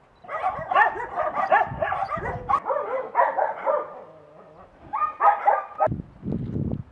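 Many shelter dogs barking at once in an overlapping chorus. It starts about half a second in, drops away briefly, and bursts up again near the end.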